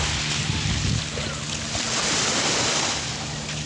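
Small waves breaking and washing up a sandy shore, surging loudest at the start and again around two and a half seconds in, over a steady low hum.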